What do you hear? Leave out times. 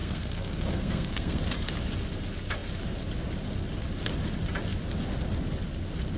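Wind-driven dust and grit pelting a Toyota's windscreen and body in a dust storm: a dense rushing hiss peppered with sharp ticks, hard enough to pit the glass and paint. Under it runs the steady low hum of the vehicle's engine.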